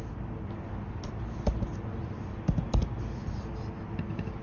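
A few scattered, quiet keystrokes and clicks on a computer keyboard as code is typed.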